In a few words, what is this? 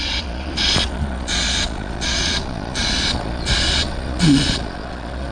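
reversing alarm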